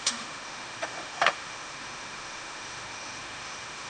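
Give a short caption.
A steady high insect trill over a light background hiss.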